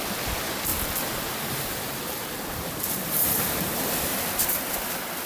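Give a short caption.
Surf washing onto a shingle beach among rocks, a steady rush of water.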